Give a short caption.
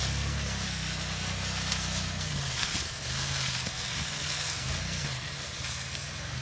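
Small off-road vehicle's engine running at low speed.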